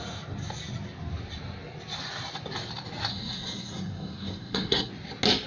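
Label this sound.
tapping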